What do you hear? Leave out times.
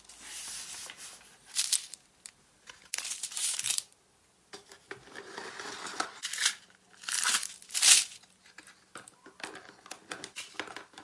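Small clear plastic bags of diamond painting drills crinkling and rustling in irregular bursts as they are handled and torn open.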